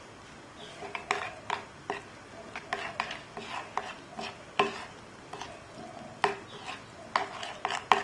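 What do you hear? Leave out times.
Metal spoon stirring a flour-and-water batter in a ceramic bowl, clinking against the bowl again and again.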